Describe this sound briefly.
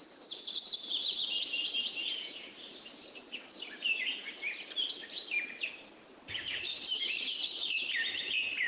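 Birdsong: several birds chirping and singing over one another.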